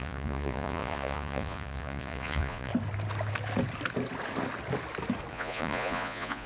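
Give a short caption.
Sea water splashing and lapping where a whale shark and a school of small fish feed at the surface, with many short splashes over a low steady hum from the nearby boat's engine.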